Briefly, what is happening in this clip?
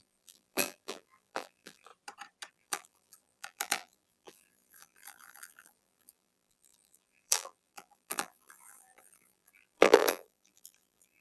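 Scattered light metallic clicks and taps of a T-handle wrench and fingers on the rocker-arm shaft retaining bolt of a Honda Vario 125 cylinder head.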